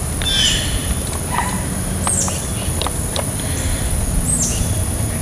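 Outdoor ambience with birds chirping: three short calls, each sweeping down in pitch, spaced a couple of seconds apart, over a steady low background. A few faint clicks of hands handling wiring and a rubber terminal boot.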